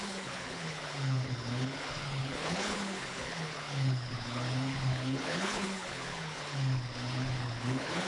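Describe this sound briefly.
Freshly built, turbocharged Mazda 3 MZR 2.3 four-cylinder engine running.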